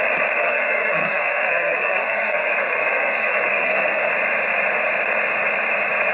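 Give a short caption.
Steady hiss from a Yaesu FT-817ND transceiver's receiver on 10-metre upper sideband: band noise through the narrow voice filter on an empty frequency, with no signal coming in.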